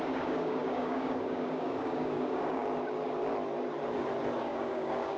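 Offshore racing powerboats at full speed: a loud, steady engine drone of unchanging pitch over a broad rushing noise.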